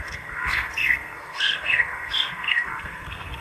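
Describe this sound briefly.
Many birds chirping and calling, short overlapping calls scattered throughout, faint, over a low rumble.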